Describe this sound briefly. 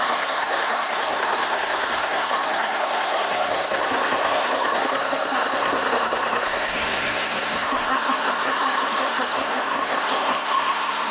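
Portable electric high-pressure compressor running steadily, filling a PCP air rifle's air reservoir through a fill probe in its fill port.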